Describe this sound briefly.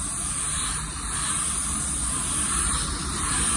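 Automotive paint spray gun spraying clear coat: a steady, high hiss of compressed air and atomised paint, growing gradually louder. The gun runs with its fan and fluid controls wide open and no regulator at the gun, its air pressure set by ear.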